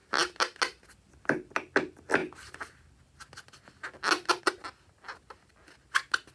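Rubber balloon squeaking as fingers grip and rub its surface: short, irregular squeaks in several clusters.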